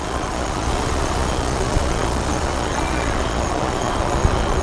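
Steady low rumble of distant city traffic, an even noise with no single event standing out.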